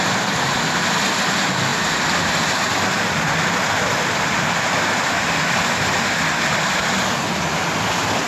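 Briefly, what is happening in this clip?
Water rushing and splashing through a mill's metal paddle water wheel: a steady hiss of falling water that shifts in tone a few times.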